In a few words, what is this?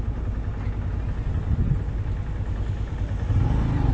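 vehicle engine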